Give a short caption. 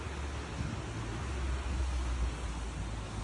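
Street traffic.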